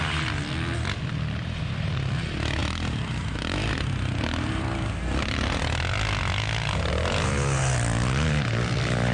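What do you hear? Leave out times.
Several off-road engines, quad bikes and motocross bikes, revving on a dirt track: overlapping engine notes climb and drop in pitch as the riders throttle on and off around the circuit.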